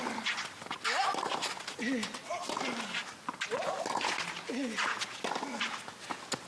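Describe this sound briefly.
Tennis rally on clay.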